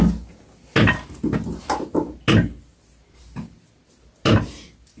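Four dull knocks and thumps, with softer rustling and shuffling between them: a person moving about on a floor mat in a small stone room and handling things.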